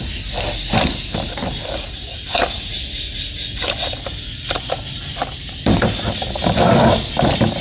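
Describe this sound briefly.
Hard plastic toy truck parts being handled as a plastic wheel is fitted onto its axle: scattered clicks and rattles.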